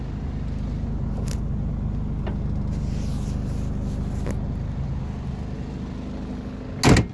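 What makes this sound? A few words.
diesel engine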